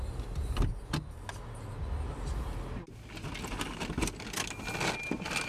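Low car-interior rumble of the engine and body, with a few sharp clicks and knocks. About halfway it cuts to crinkling and rustling as grocery bags and a plastic snack bag are handled.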